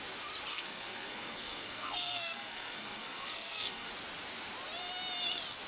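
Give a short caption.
Kittens mewing: three short mews, the third longer and the loudest.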